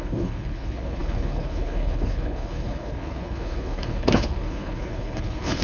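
A car's steady low rumble, with one short knock a little over three and a half seconds in and a few light clicks near the end.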